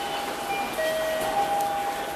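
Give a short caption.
Railway platform sounds of an electric train.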